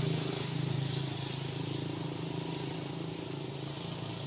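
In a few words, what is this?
vehicle engine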